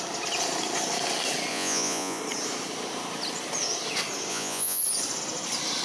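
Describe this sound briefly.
Outdoor forest ambience: a high buzzing that comes and goes in short repeated pulses, with a few sharp high bird chirps standing out over it.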